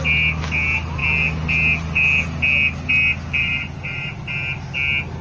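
Truck reversing alarm beeping about twice a second while the truck backs up, over the steady low running of its diesel engine. A second, lower tone joins the beeps about three and a half seconds in.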